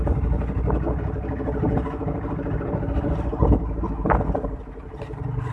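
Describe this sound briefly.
Engine and road noise heard from aboard a moving vehicle: a steady engine hum over a low rumble.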